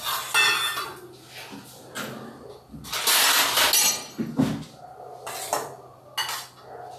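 Steel kitchen utensils clinking and clattering on a counter as a small steel bowl with a lid is set down and handled. There are a few light clinks early on, the loudest clatter comes about three seconds in, and a couple of softer clinks follow.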